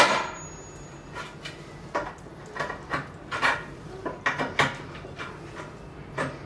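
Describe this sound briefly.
Claw hammer striking iron nails in a wooden plank to knock them out.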